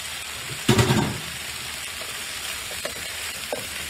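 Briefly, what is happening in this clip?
Potatoes, carrots and chicken sizzling steadily in a nonstick frying pan.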